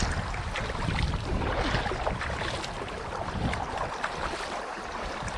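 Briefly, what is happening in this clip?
Water rushing and splashing against a sail-driven kayak's hull as it moves across choppy water, with gusty wind buffeting the microphone.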